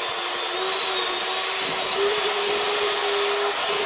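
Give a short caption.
Electric hand mixer running steadily, its beaters stirring alginate powder and water in a plastic bucket.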